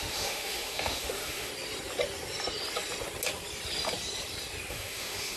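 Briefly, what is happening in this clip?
Scattered small clicks and taps of hands pushing wires into place and handling the plastic breakers inside a distribution box.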